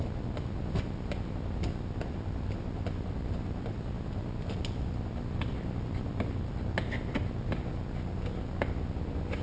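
Irregular light clicks and small taps as water is squeezed out from under dark window-tint film laid on a plastic headlight lens cover, over a steady low hum.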